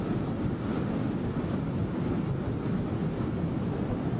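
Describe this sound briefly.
Loud, steady wind rush buffeting the microphone of a camera on an electric bike riding along a road.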